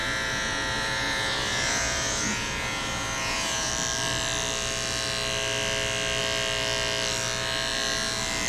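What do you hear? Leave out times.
Electric grooming clippers running steadily with a constant buzzing hum, working the fur around a dog's eyes to shave off crusted eye discharge.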